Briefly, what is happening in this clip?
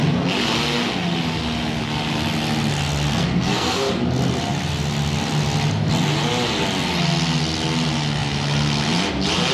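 Demolition derby cars' engines revving hard, several at once, their pitch rising and falling again and again as the cars push and ram. There are a few sharp bangs of cars hitting.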